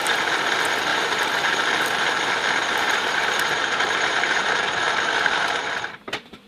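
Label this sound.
lathe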